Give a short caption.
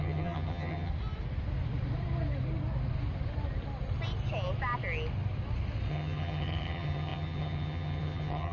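Steady low rumble of vehicle engines running (backhoe loaders and motor scooters), with short calls and voices from people now and then.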